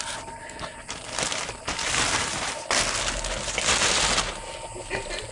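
Clear plastic sheeting crinkling and rustling as cats play in it, in several bursts, the loudest about four seconds in.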